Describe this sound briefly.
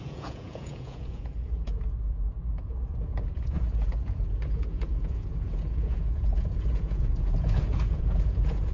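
A 2018 Toyota 4Runner TRD Off-Road driving a rocky dirt trail, with scattered clicks and knocks over a low rumble.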